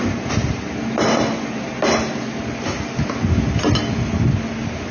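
Ceramic dishes and serving utensils clinking and knocking against each other and the table as food is served: about six sharp knocks, the loudest about a second and two seconds in.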